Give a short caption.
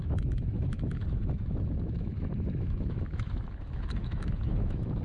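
Wind buffeting the camera microphone as a mountain bike descends a rough, rocky trail. Irregular sharp clicks and rattles come from the bike and from stones under the tyres throughout.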